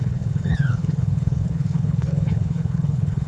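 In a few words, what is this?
monkey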